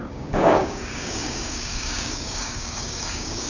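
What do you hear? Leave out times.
Airbrush spraying paint onto a panel.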